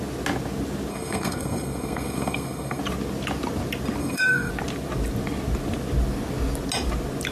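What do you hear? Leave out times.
A metal spoon clinks and scrapes faintly against a ceramic dish as it digs into soft, thawed ripe persimmon. A few sharp clinks stand out.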